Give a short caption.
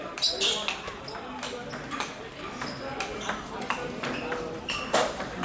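Table tennis rally.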